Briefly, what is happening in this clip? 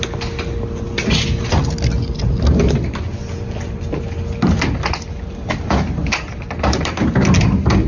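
Lengths of gray PVC conduit clattering and knocking against each other and the pickup bed as they are loaded, over a low rumble.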